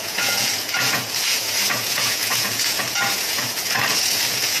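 A wooden spatula stirs and scrapes freshly grated coconut frying in ghee in a nonstick pan, over a soft sizzle. The scraping strokes are irregular, roughly two a second.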